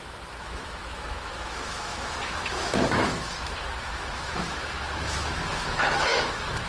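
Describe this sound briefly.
Gas wok burner running at full flame with a steady rushing sound while the sweet and sour sauce sizzles.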